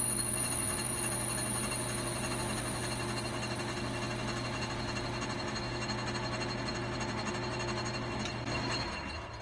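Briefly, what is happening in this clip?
A 10-inch Logan metal lathe running and turning a 2-inch aluminium bar: a steady motor and drive hum with a high, thin whine as the tool takes passes.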